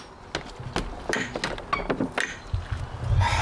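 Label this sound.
door latch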